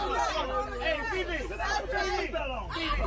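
Several voices talking over one another in lively chatter, with a steady low rumble underneath.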